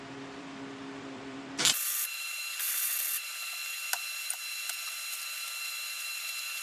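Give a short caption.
MIG welder tacking square steel tubing in a series of short crackling bursts over a steady electrical hum.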